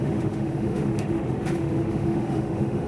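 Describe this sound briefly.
Steady cabin noise of a Boeing 787-9 in cruise, heard inside the cabin: the Rolls-Royce Trent 1000 engines and rushing airflow make an even drone with a steady low tone, and a few faint clicks now and then.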